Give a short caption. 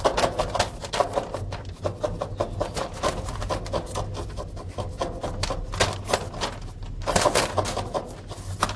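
Glossy magazine paper rustling and crinkling under a hand and a playing kitten's scrabbling paws and claws: a fast, irregular run of scratches and clicks, over a steady low hum.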